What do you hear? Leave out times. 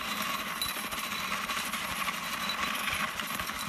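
A rubber tyre dragged over a snowy, grit-strewn road by a Gotland pony, a steady scraping with many small irregular clicks, mixed with the crunch of hooves and steps in the snow.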